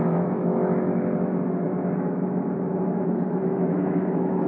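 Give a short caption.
ARCA stock car V8 engines running at speed.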